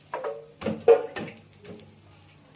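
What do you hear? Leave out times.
Uttapam on a hot dosa pan, with a wooden spatula scraping and tapping around it and a faint sizzle.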